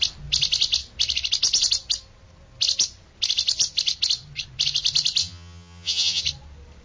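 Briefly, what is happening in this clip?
Caged flamboyan songbird singing vigorously (gacor): repeated bursts of rapid, high, chattering trills, each broken off by a short pause before the next.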